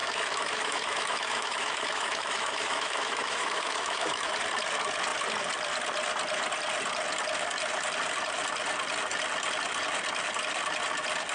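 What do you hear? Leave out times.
Homemade drink-can Stirling engine running on candle heat, its wire crank and linkage making a rapid, steady mechanical clatter.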